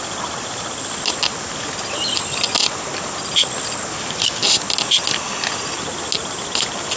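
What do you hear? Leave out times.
Scattered sharp clicks and light rustles over a steady background hiss, with a faint high thin tone that comes and goes.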